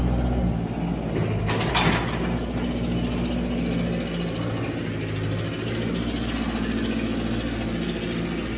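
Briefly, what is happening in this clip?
Engines of a New Holland skid steer and a Broderson crane running under load, the engine note stepping up and down.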